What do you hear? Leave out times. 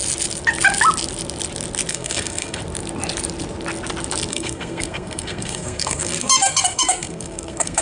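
Eight-week-old Cavapoo puppies at play.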